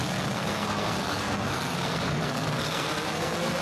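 Engines of many demolition-derby SUVs, small trucks and minivans running and revving together, loud and continuous. Engine pitch climbs near the end as one is revved harder.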